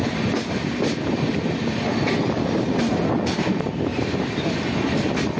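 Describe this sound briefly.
Passenger train running along the track, heard from an open coach doorway: a steady low running noise of wheels on rails, with a few sharp clacks at irregular intervals.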